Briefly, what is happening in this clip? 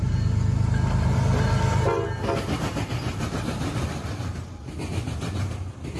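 Freight trains pulled by several diesel-electric locomotives passing close by, engines running and wheels clattering over the rails, in a series of abrupt cuts.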